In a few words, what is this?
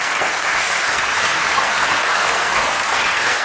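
audience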